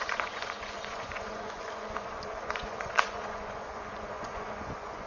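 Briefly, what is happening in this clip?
Electric bike motor humming steadily with a buzzing whine.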